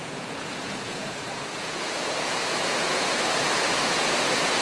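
Steady rush and splash of swimming-pool water, growing a little louder about one and a half seconds in.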